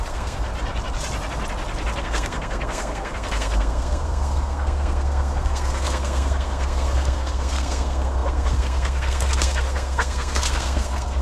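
A dog panting close by, with brushing through bracken and footsteps on the path making scattered small rustles and clicks. A low rumble on the microphone comes in about three and a half seconds in and stays.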